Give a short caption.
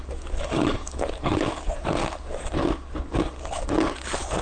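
Close-miked mouth sounds of freezer frost being bitten and chewed.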